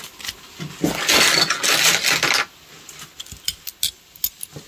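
Costume jewelry being handled by hand: a rustling stretch with small metal clinks in the first half, then scattered light clicks and taps.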